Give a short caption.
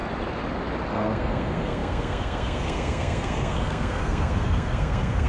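Steady rush of water over a shallow, rocky river riffle.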